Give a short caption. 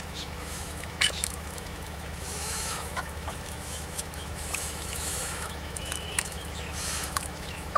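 Hands digging and scooping in thick wet mud, giving faint scattered squelches and wet slaps over a steady low hum.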